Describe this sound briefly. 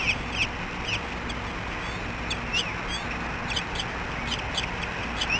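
Short, high bird chirps, scattered irregularly throughout, over a steady background hiss.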